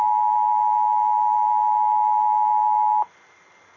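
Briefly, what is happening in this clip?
Emergency Alert System attention signal.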